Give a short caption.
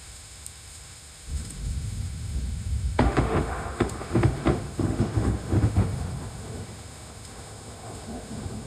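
Close thunder over steady rain.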